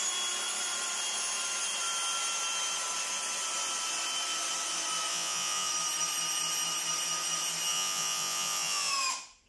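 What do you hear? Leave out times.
Parkside X12V Performance 12 V brushless cordless drill-driver, in first gear with the clutch bypassed, driving a 160 mm wood screw into timber without a pilot hole.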